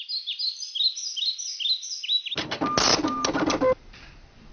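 A small songbird singing a quick run of short, high chirps, each falling in pitch. About two and a half seconds in this gives way to a louder busy burst of clicks and rustling that lasts about a second and a half.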